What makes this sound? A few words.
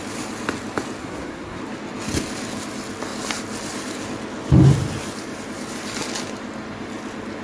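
hand mixing food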